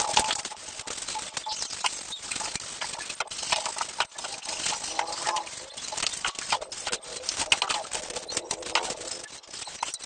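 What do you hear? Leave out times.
Utility knife blade cutting through a styrofoam sign board, a dense steady run of small crackles as the blade is drawn through the foam.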